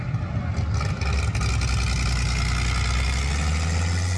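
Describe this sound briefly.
Naturally aspirated super stock pulling tractor's engine, loud, with its engine speed sweeping slowly up and down.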